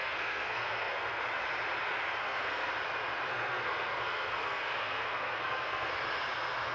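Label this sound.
jet engine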